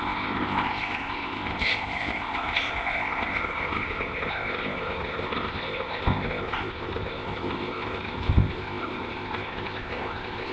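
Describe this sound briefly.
Tractor diesel engine running steadily while powering a tractor-mounted pole-erection crane.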